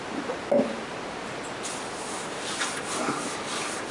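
A glass set down on a wooden box: one sharp knock with a short ring just under a second in, then faint rustling of hands.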